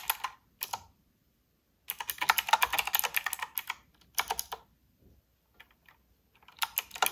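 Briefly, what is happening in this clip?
Fast clicking keystrokes on a typewriter-style keyboard with round keycaps.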